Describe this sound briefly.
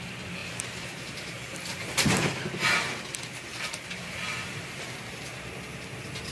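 Pilot boat's engine running steadily under a hiss of wind and sea, heard from inside the wheelhouse in heavy seas.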